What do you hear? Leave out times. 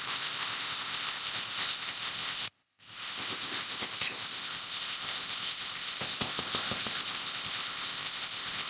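Mustard paste frying in hot mustard and soybean oil in a metal karahi.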